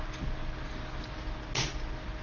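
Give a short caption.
Handling noises at a craft table while wire is fetched and cut.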